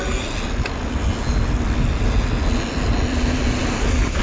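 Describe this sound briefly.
Mountain bike being ridden, heard from a camera mounted on the rider: steady rolling tyre noise and wind rushing over the microphone, with a deep rumble.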